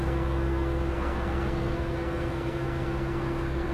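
Car ferry's engines running steadily under way. A constant drone with a deep hum and a clear, steady tone above it that does not change.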